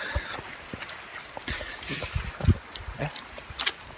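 Someone moving through dry leaves and brush: irregular crackles and rustles, with soft low thumps about half a second in and near the middle.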